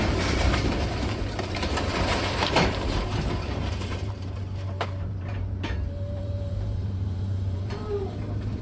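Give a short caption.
Diesel engine of a Komatsu 200 excavator running steadily under load, with bursts of crunching and clattering demolition debris several times as the house is torn down and loaded.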